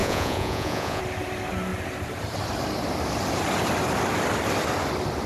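Sea surf washing onto a sandy beach, swelling twice as waves break and run up the sand.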